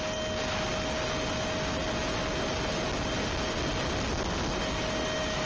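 Brushless electric motor and propeller of an RC flying wing running at steady high throttle, a constant whine over heavy wind rush on the onboard camera's microphone. The whine drops to a lower pitch just before the end.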